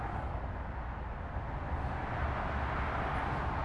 Court-St.-Étienne, Belgique - N25 au Chenoy
A dense trafic on the local highway, called N25.